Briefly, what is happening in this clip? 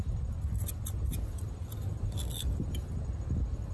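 Steel knife blade shaving and scraping a wooden stick in short, irregular strokes, with scattered small clicks, over a low steady rumble.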